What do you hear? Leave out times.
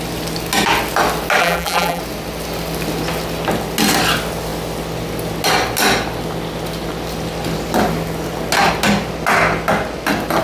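Marinated chicken pieces in adobo marinade sizzling in a nonstick frying pan, with a spatula scraping and clacking against the pan as they are stirred.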